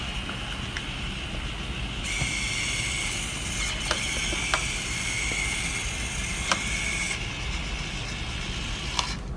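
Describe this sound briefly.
Hobby servo motors of a small wheeled robot whining as they drive it, running in stop-and-start spells.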